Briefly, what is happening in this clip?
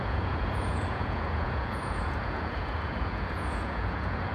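Outdoor night ambience: a steady rushing noise, strongest in the low end.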